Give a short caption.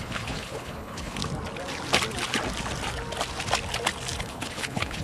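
A hooked fish thrashing at the water's surface, throwing up irregular splashes and slaps against the water.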